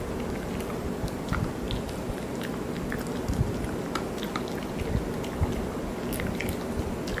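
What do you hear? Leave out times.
Poodle chewing a Virbac C.E.T. VegiDent dental chew: irregular crunches and clicks of teeth on the chew.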